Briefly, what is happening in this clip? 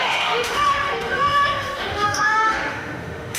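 Many girls' voices calling out and chattering over one another in an echoing gymnasium, with balls bouncing on the hardwood floor.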